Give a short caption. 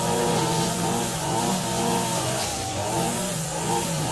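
A motor engine running continuously, its pitch wavering up and down.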